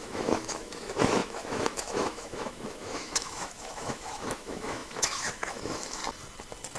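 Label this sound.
ice chewing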